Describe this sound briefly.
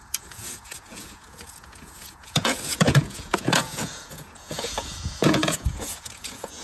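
Irregular clicks, knocks and scrapes of hand tools and metal parts as the EGR valve on a Volkswagen TDI diesel engine is unscrewed and worked loose.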